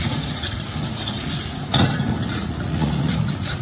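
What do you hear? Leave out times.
Chow mein noodles sizzling in a wok over a gas burner while a metal ladle stirs and tosses them, scraping and clanking against the wok at irregular intervals.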